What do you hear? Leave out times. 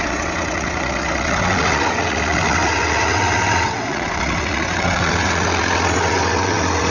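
New Holland 3600 tractor's diesel engine pulling hard against another tractor in a tug-of-war.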